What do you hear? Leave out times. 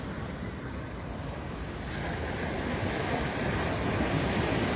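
Ocean waves breaking and washing up a sandy beach, the surf noise swelling and easing in long surges.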